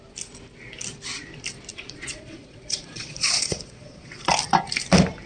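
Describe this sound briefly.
Hands kneading atta dough in a stainless steel bowl: irregular wet squelching and crunching, with sharp knocks against the bowl.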